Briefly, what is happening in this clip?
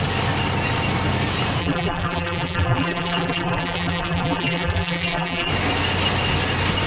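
Steady rumble and rattle of a tractor-drawn air drill working through dry soil, its openers dragging and its frame clattering, with a low drone running underneath.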